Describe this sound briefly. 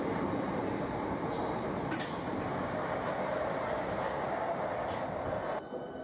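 Southeastern Electrostar electric multiple-unit trains running past a platform: a continuous rumble and clatter of wheels on the track, with a high electric whine that bends up and down.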